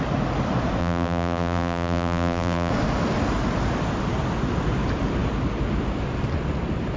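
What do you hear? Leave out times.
River rapids rushing steadily over rocks beside a concrete floodway, with water flowing over the top of the crossing.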